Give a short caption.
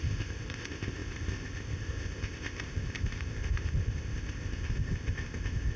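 Yamaha motorcycle engine heard from the rider's seat with wind rush.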